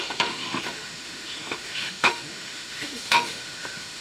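Several sharp knocks or clacks at irregular intervals, about five in four seconds, over a steady background hiss.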